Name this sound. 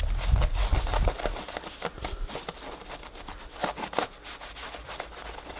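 cordless drill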